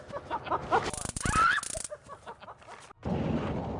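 A person giving short, rising yelps and shrieks, twice in the first two seconds, over a harsh crackling hiss. The sound cuts off sharply a little after three seconds, and a steady noisy outdoor background follows.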